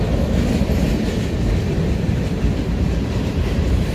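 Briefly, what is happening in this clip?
Canadian National freight train of tank cars and boxcars rolling past close by: a steady rumble of steel wheels on rail, with sharp clicks as the wheels cross the rail joints.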